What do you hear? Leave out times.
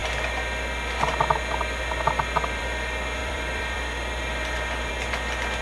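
Seagate ST-251-1 MFM hard drive spinning with a steady whine.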